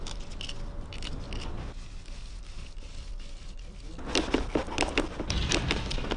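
Ratchet and torque wrench clicking against metal as bolts on a BMW S54 Vanos unit are tightened to spec. A few clicks come first, then a dense run of quick clicks in the second half, over a steady low hum.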